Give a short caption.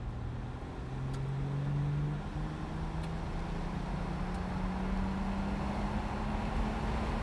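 Turbocharged BMW M50 inline-six in an E30, heard from inside the cabin, pulling at full throttle in one gear from very low revs.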